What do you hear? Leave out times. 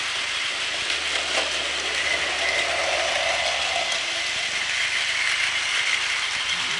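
Plarail battery-powered toy trains running on plastic track.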